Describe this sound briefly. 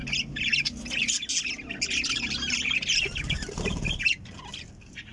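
A flock of budgerigars chattering and warbling without pause: a dense stream of rapid, high chirps and squeaks from several birds at once.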